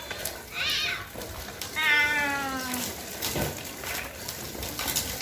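A toddler's high-pitched whining cry: a short wail about half a second in, then a longer drawn-out one that falls slightly in pitch.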